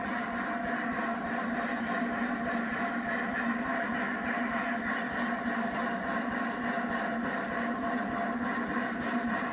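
LNER A4 Pacific steam locomotive No. 60009 standing or moving very slowly, giving off a steady hiss of escaping steam with a humming tone under it and no exhaust beats.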